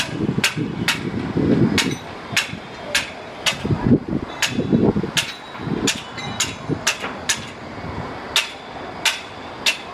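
Sharp knocks repeating about twice a second, not quite evenly, like hammering, over a low rumble that swells and fades.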